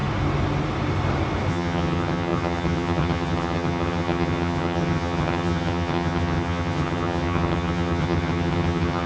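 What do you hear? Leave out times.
London Underground Central Line 1992 Stock train standing at a platform with its doors open, its equipment giving a steady low hum.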